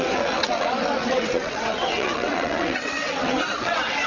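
Several people talking at once: steady background chatter of voices.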